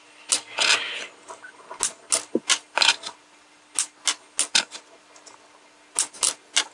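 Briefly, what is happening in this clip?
Side cutters snipping through the wire leads of RGB LEDs: sharp clicks, often two to four in quick succession as each LED's leads are trimmed.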